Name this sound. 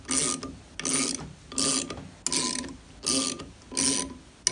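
ratcheting wrench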